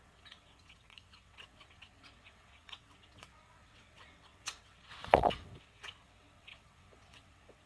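Close-up eating sounds of someone chewing and biting baked chicken held in the fingers: a scatter of small wet clicks and smacks. There is one louder thump-like burst a little past halfway.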